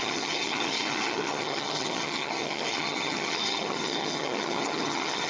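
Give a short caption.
AgustaWestland Merlin helicopter's three turboshaft engines and rotors running steadily: a high turbine whine over a broad rush of noise.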